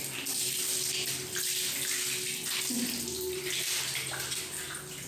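Water splashing and pouring over a dog during its bath, coming in irregular gushes.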